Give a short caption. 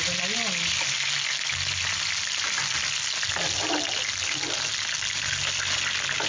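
Chicken pieces sizzling in hot oil in a ridged grill pan, a steady frying hiss as they near doneness.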